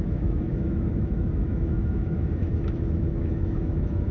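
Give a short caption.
Jet airliner engines spooling up.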